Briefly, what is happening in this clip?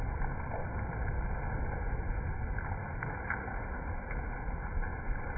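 Thunderstorm noise: a deep, steady rush of wind and rain that swells and eases slightly, with no single loud crack standing out.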